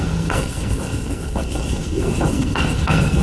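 Chalk writing on a blackboard: faint scratching with a few sharp taps of the chalk, one about half a second in and a cluster near the end.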